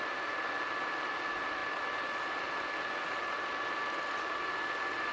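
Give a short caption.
Small metal lathe running, its motor and gears giving a steady whine with several held tones.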